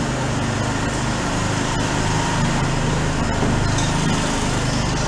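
Steady room noise: a low mechanical hum with an even hiss, swelling slightly in the middle, and a few faint clicks.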